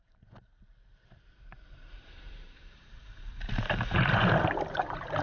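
Seawater lapping and splashing at the surface, growing louder, then a loud rushing wash about three and a half seconds in as a wave breaks over the camera.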